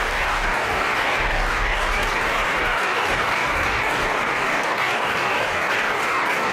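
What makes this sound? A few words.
applause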